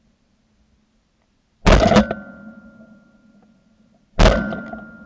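Two shotgun shots about two and a half seconds apart, each a sharp, very loud blast followed by a thin ringing tone that fades over a second or so. The shots are fired at a capercaillie on the ground.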